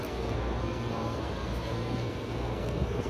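Steady low mechanical hum under a haze of outdoor background noise.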